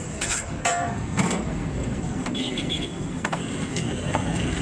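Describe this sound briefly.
Roadside street noise: traffic running steadily.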